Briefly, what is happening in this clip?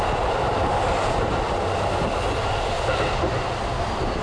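Running noise of a JR Utsunomiya Line commuter train, heard from inside the car while moving at speed: a steady rumble of wheels on rail with a rushing hiss.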